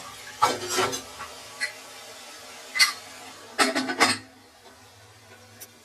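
Aluminium pressure cooker being covered: scattered metal clinks, then the lid set on and closed with a quick cluster of clanks about four seconds in, followed by a quieter low hum.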